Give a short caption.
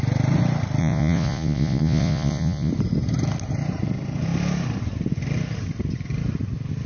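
Small step-through motor scooter's engine running as it rides off.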